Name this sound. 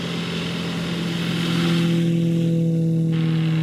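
propeller plane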